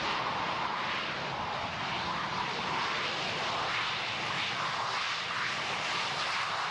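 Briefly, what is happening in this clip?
Dassault Mirage 5 jet fighter's Atar turbojet running at full power with afterburner lit during its takeoff roll.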